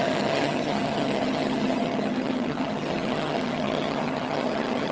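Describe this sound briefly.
Electric locomotives standing with their on-board machinery running: a steady hum and rush.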